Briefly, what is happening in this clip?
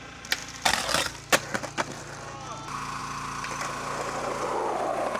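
Skateboards rolling on concrete, with the sharp clacks of boards popping and landing several times across a few separate clips. In the first part a steady high whine runs under the rolling and stops abruptly at a cut.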